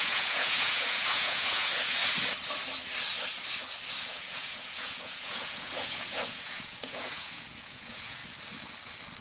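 Chopped matar kalai greens frying in a hot metal wok, a hard steamy sizzle that slowly dies down over the seconds. From about two and a half seconds in, the spatula scrapes and stirs against the pan in short strokes.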